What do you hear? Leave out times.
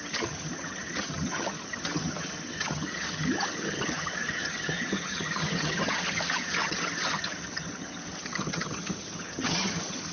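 Steady high-pitched insect buzz from the surrounding forest, with many scattered short clicks and brief rising chirps over it.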